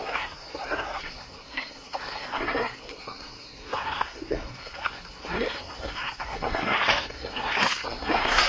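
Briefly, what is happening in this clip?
Footsteps on wet gravel at the water's edge, crunching and splashing in irregular steps.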